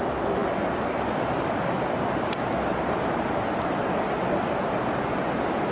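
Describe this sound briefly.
Steady rushing of floodwater running over pavement and through the fences.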